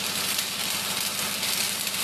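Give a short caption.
Electric arc welding on a steel pipe repair sleeve, the arc crackling and hissing steadily, over the steady drone of an engine running at idle.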